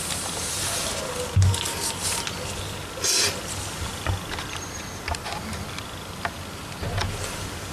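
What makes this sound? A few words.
cloth wiping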